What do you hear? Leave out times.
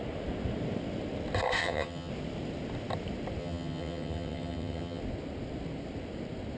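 Inline skate wheels rolling over concrete pavement with a steady low rumble.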